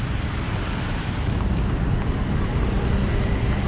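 Outdoor street noise: wind buffeting the microphone in a steady low rumble, over the sound of motorbike and scooter traffic on the road alongside.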